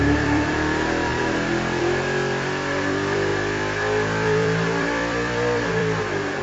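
406 cubic-inch small-block Chevy V8 with a solid-roller camshaft running hard on an engine dyno, its pitch drifting slowly upward. The sound cuts off abruptly near the end.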